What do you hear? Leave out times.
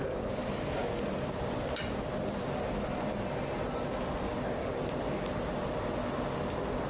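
Beef sizzling on a charcoal tabletop grill plate, with an occasional sharp click of metal tongs against the grill as the pieces are turned.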